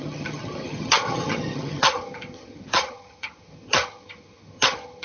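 A hammer striking metal in a steady rhythm of about one blow a second.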